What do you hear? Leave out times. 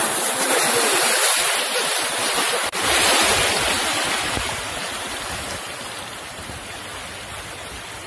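Sea waves washing in and breaking against shoreline rocks.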